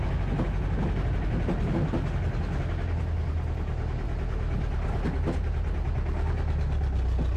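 Jeep engine running as it drives along a rough dirt track, heard from on board: a loud, steady low drone with scattered knocks and rattles from the bumps.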